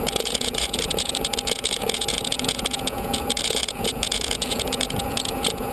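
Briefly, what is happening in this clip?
Steady rush of wind and tyre noise from a mountain bike riding a rough dirt track, with rattling from the bike and camera mount over the bumps, as picked up by an action camera riding along.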